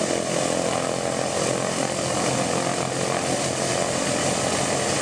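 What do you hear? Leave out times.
Boeing B-17G Flying Fortress's Wright R-1820 Cyclone nine-cylinder radial engines running steadily with the bomber on the ramp.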